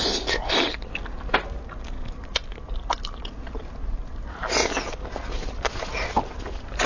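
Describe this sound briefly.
Close-up biting and chewing on braised pork trotter.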